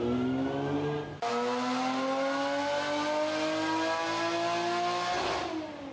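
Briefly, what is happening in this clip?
Supercharged G35's V6 engine making a full-throttle pull on a chassis dyno.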